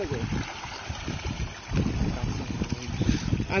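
Farmed pangasius catfish splashing and churning the pond surface in a feeding frenzy as feed pellets are thrown in, an irregular rush of many small splashes.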